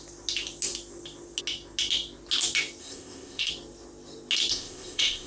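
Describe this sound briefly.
Mustard seeds spluttering in hot coconut oil.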